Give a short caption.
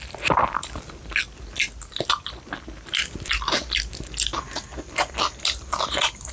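Close-miked eating sounds of rice, curry and fried fish eaten by hand: scattered short wet clicks, lip smacks and chewing.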